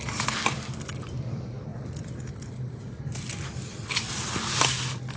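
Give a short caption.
Hands rubbing and mixing grated coconut, crumbled khoya and sugar in a steel bowl.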